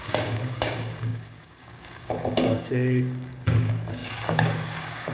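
Egg and coconut omelette sizzling in hot oil in a nonstick frying pan as oil is poured in around it, with two sharp metal clinks near the start and a low hum underneath.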